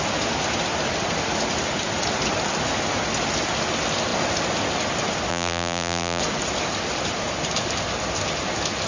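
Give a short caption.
Steady rain falling on a wooden deck and garden: a dense, even hiss of rain with many individual drops ticking sharply through it.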